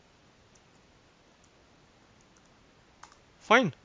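A few faint computer keyboard clicks over near silence, with one sharper keystroke about three seconds in: the keys that save and close a vi file and return to the command prompt.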